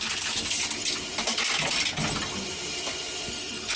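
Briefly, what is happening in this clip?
Reverse vending machine for bottle and can deposits taking in plastic bottles.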